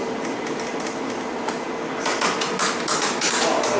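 Typing on a computer keyboard: after a couple of seconds of near silence, a quick run of key clicks starts about halfway through as an editor search is typed.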